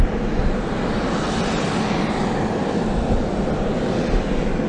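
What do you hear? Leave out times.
Steady turbine whine and hum from a parked USAF CV-22 Osprey during its pre-flight checks, with steady hum tones throughout.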